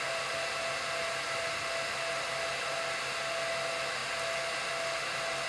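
Cooling fan of a Supermicro SuperServer SYS-E300-9D running at high speed: a steady rush of air with a constant whine. The owner takes the fan running high at first power-on for normal.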